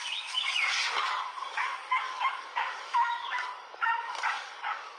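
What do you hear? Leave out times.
A pack of dholes calling while mobbing an elephant: many short, high yelping whistles in quick succession, some sliding up and down in pitch.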